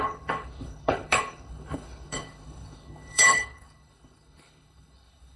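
A utensil clinking and scraping against a glass mixing bowl while dry flour and cornstarch are stirred, a light clink with a short ring every half second or so. About three and a half seconds in comes one much louder ringing clink, after which the sound cuts out.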